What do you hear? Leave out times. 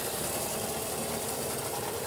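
Sea-Doo jet ski engine idling steadily on its trailer during a freshwater flush from a garden hose.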